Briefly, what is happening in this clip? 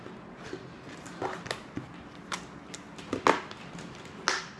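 Plastic hard-shell carry case being handled and opened: scattered plastic clicks and knocks.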